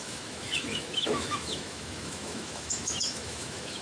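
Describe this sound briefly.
Domestic hens clucking softly as they forage.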